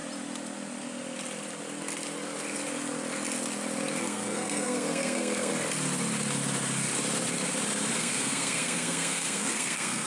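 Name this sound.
inline skates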